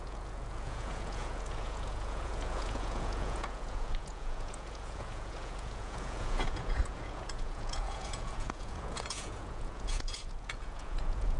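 Okonomiyaki batter sizzling steadily in a hot Lodge cast iron skillet over a wood campfire. From about three and a half seconds in, sharp crackles and clicks come through, densest near the end, as the fire pops and a spatula scrapes under the pancake.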